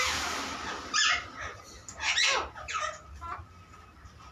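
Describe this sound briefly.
Flock of aviary parrots, rose-ringed parakeets among them, screeching and squawking in harsh, overlapping calls.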